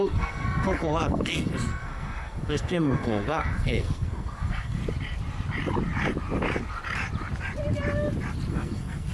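Dogs whining and barking in high, wavering cries, over a steady low rumble.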